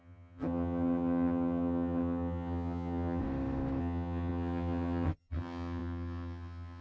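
Outboard motor running at a steady speed as the boat moves across open water. It starts abruptly about half a second in, drops out for a moment about five seconds in, then returns with a deeper rumble.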